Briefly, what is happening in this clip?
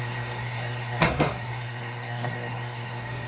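A steady low mechanical hum with a faint high whine, like a fan or appliance running.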